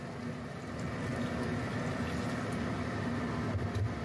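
Water poured into a hot wok of stir-fried vegetables, sizzling and bubbling with a steady hiss. Two dull knocks come close together near the end.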